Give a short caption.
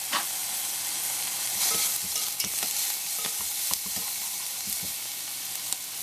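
Sliced onion, ginger and minced garlic sizzling in hot sesame oil in an enamel pot, with scattered clicks of a utensil stirring against the pot.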